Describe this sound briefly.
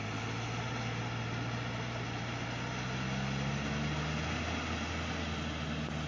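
Diesel tractor engine running under load as it drives a rotary tiller through flooded paddy mud, its pitch sagging and rising again several times as the load changes.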